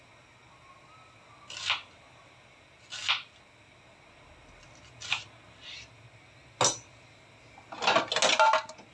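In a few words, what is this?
knife chopping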